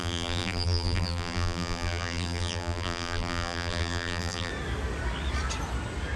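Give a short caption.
European starling singing.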